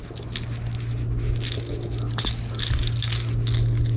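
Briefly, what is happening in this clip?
Scattered clicks, rattles and knocks from handling a freshly caught hybrid striper and the glide bait's treble hooks in a plastic kayak.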